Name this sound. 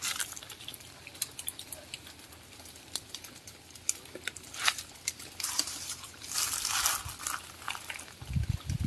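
dog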